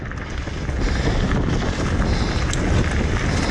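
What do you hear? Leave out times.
Wind buffeting the microphone of a mountain bike at downhill speed, over the steady noise of knobby tyres on gravel and the clatter of the bike over rough ground.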